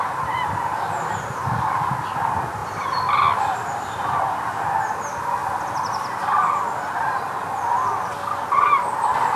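Common cranes in a large migrating flock overhead, many birds calling at once in a continuous chorus of trumpeting calls that rises and falls.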